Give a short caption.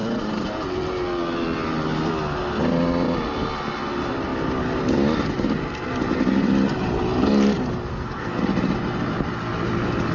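Off-road vehicle engines revving, their pitch rising and falling again and again as they ride.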